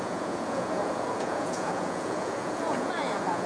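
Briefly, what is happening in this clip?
Loud, steady machinery noise, like a workshop or factory floor, with indistinct voices faintly mixed in.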